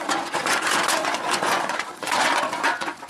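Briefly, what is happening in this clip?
Cans being put into a bag: a continuous clatter of cans clinking and knocking against each other, with a few brief pauses.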